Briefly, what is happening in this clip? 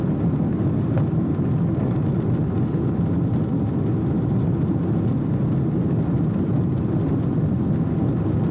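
Boeing 777-200 jet engines.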